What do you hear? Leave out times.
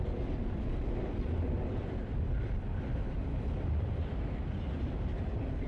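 Double-stack intermodal freight train rolling past: a loud, steady rumble of the cars' wheels on the rails.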